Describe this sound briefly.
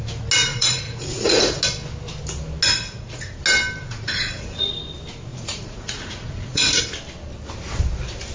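Metal spoons and forks clinking and scraping against glass plates in sharp, irregular clicks as two people eat noodles.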